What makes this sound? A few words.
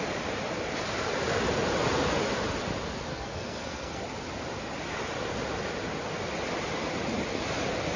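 ocean waves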